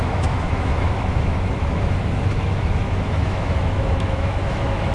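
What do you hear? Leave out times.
A truck's diesel engine and road noise heard from inside the cab while driving: a steady low rumble with a faint whine that drifts up and down.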